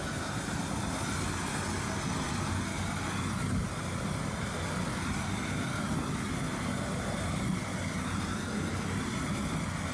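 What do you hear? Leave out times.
Propane gas torch burning with a loud, steady roar as it singes a slaughtered pig's hide.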